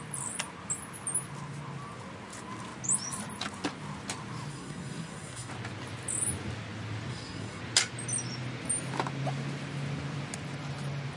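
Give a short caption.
Garden birds chirping.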